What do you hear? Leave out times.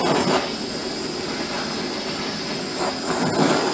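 Handheld kitchen blowtorch flame hissing steadily as it caramelizes a sugar topping, swelling louder a few times.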